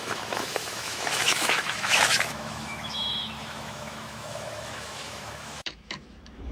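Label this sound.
footsteps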